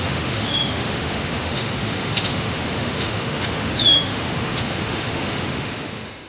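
Outdoor park ambience, a steady low hiss of background noise, with a bird giving a short falling chirp twice, about half a second in and again about three and a half seconds in. It fades out to silence near the end.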